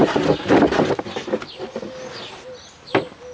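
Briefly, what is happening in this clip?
Wooden rolling pin rolling dough flat on a wooden board.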